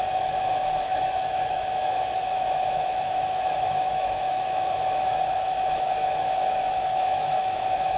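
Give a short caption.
Hair dryer running steadily, a continuous whine from its fan motor over the rush of air, heating a phone's display flex cable to loosen it from the charging board.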